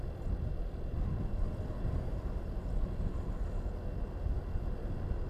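Wind buffeting a helmet-mounted microphone on a motor scooter ride at road speed, a rough, gusting low rumble that covers the scooter's engine and road noise. The wind gets into the mic this strongly on open stretches with no buildings on either side.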